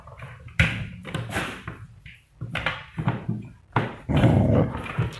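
Several dogs crowding close, making short irregular dog noises, with a louder rough stretch about four seconds in.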